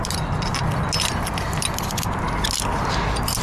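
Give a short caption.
Metal climbing gear (carabiners and cams) clinking and jangling in many quick light clicks as a climber moves up a granite crack, over a steady low rumble.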